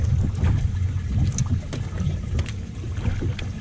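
Wind buffeting the microphone in a low, uneven rumble over the water noise around a small fishing boat.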